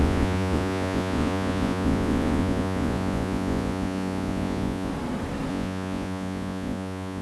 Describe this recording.
Église St-Christophe - Tourcoing, Carillon, Maître carillonneur : Mr Michel Goddefroy